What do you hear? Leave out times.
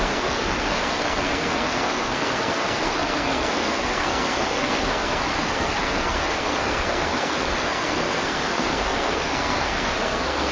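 A steady, even hiss of background noise, with no buzzing, calls or distinct events.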